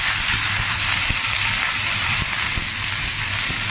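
Clams and freshly added oyster sauce sizzling in a hot metal wok, a steady frying hiss with a few faint clicks.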